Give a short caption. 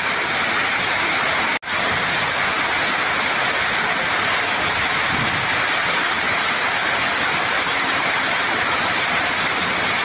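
Heavy rain pouring steadily onto a waterlogged lawn, leaves and paving: a dense, even hiss.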